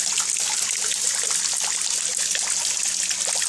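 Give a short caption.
Spring-fed fountain jet splashing into a stone-walled pond: a steady trickle with many small droplet splashes, which aerates the water.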